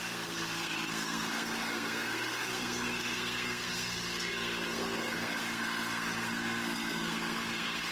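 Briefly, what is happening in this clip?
1958 Hoover Junior 1334 upright vacuum cleaner running steadily while pushed back and forth over carpet, a steady motor-and-fan hum whose pitch shifts slightly several times.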